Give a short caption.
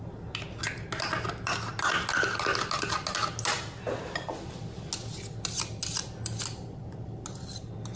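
A metal spoon clinking and scraping against a tin and a glass bowl as caramel is scooped out: a few sharp clinks with a short ring.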